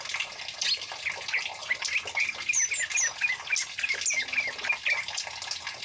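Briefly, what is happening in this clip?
Scarlet-headed flowerpecker calling: a fast, busy run of short, sharp, high-pitched chips and twitters that keeps going with brief lulls.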